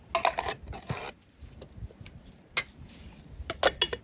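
A few short clinks and knocks of kitchenware, spaced irregularly, with the loudest cluster about a third of a second in and a few more near the end, as canned chili is handled for heating.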